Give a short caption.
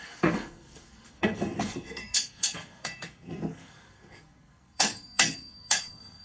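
Repeated metal-on-metal clanks and knocks as a heavy steel striking-anvil plate is set onto a steel stand top with blacksmith tongs and shifted into place. Many of the clanks ring on with a high metallic tone.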